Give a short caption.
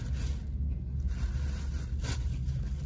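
Eating fried chicken: scattered crunches and the rustle and crinkle of paper napkins and wrapping.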